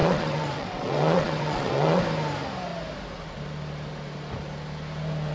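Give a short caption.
Lexus LX 600's twin-turbo V6 idling steadily.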